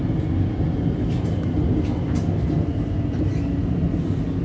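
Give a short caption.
Siemens Nexas electric train heard from inside the carriage, running along the track with a steady low rumble of wheels on rail.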